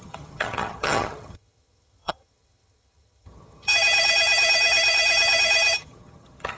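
Telephone ringing: a single ring about two seconds long with a fast trill, answered as a business line. A sharp click comes a little before the ring.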